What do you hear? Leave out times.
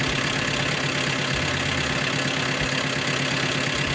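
John Deere tractor's diesel engine running steadily at low speed as the tractor pulls a water-wheel transplanter through the field, an even, unbroken engine hum.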